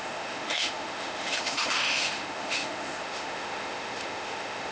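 Pages of a paperback workbook being turned: a sharp tap just under a second in, then a paper rustle around two seconds, and a few faint ticks of handling.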